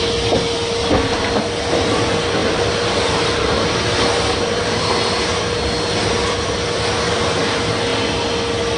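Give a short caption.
Numatic Hetty cylinder vacuum cleaner running steadily with a constant motor whine, its floor tool pushed back and forth over carpet, with a few brief clicks.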